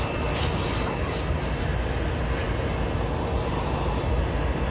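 A steady low background rumble with no distinct events.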